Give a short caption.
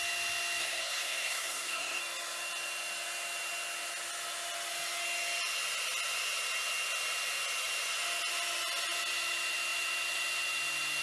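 TeknoMotor high-speed milling spindle driving a 4 mm endmill dry through aluminium: a steady high-pitched whine over the hiss of cutting.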